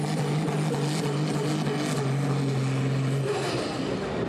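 Diesel engine of a pulling tractor running flat out under heavy load as it drags a weight-transfer sled, holding a steady pitch, then dropping off about three and a half seconds in.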